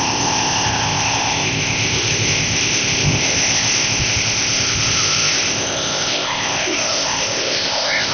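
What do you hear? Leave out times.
Speedboat engine running steadily at speed, with water and wind noise, heard from inside the boat.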